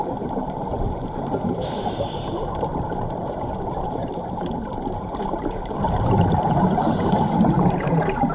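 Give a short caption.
Scuba diver breathing through a regulator underwater, heard over a dense, muffled rumble of water.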